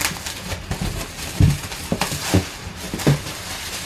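Plastic shrink wrap being pulled off a cardboard box and crinkled, with several soft knocks from handling the box and its lid; the loudest knock comes about one and a half seconds in.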